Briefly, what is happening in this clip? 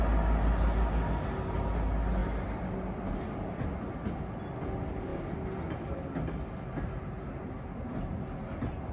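A Watco Australia WRA-class diesel locomotive approaching and passing close by, its low engine rumble building to its loudest as it goes past, with a whine that rises in pitch over it. After it goes by, the grain hopper wagons roll past more quietly with faint wheel clicks.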